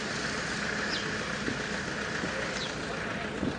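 Steady running and road noise of a car driving along a street, heard from inside the cabin.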